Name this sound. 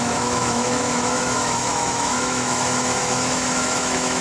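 truck engine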